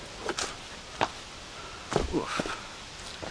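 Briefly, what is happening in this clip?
Footsteps of a hiker walking on a leaf-covered, rocky forest trail: irregular crunches and scuffs over a steady background hiss.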